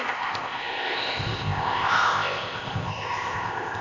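Volleyball rally sounds in a gymnasium: thuds of the ball and players' feet on the hardwood court over steady crowd chatter.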